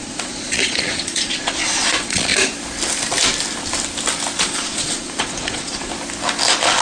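Fingers working at a cardboard trading-card hobby box to open it: scattered taps, clicks and scrapes of cardboard, with a few sharper clicks around the middle and near the end.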